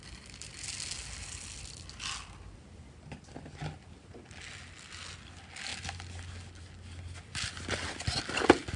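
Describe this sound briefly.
Plastic toy containers clicking and clattering as they are handled and opened, and styrofoam foam beads poured out in hissing, rustling streams onto clay in a glass dish.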